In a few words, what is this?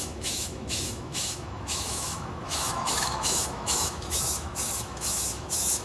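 air spray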